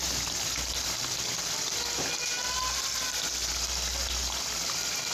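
Chicken karahi masala frying in oil in a karahi: a steady sizzle with scattered small crackles.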